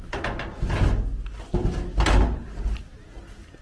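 Wooden boards knocking and scraping at a goat pen's wooden doorway: about four heavy bumps and drags that stop about three seconds in.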